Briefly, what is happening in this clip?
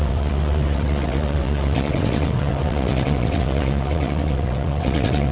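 Airport people-mover train heard from inside the cabin while running along its guideway: a steady motor hum with a faint held whine, and scattered short clicks.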